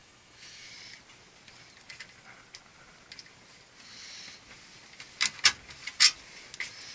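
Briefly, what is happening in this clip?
Intermittent metallic clinks, clicks and rattles of tools and hardware being handled, with soft rustling between them.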